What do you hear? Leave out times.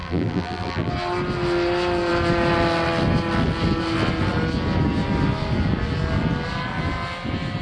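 Hangar 9 P-51 Mustang radio-controlled model plane flying overhead, its engine and propeller note rising and falling in pitch several times as it passes back and forth. Wind rumbles on the microphone underneath.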